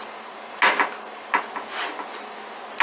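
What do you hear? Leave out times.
Spatula scraping and clacking against a metal baking sheet as burgers are slid up and flipped.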